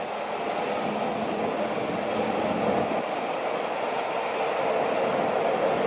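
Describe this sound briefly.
Diesel engines of an Austal 40 m high-speed catamaran ferry running as it pulls away from the berth.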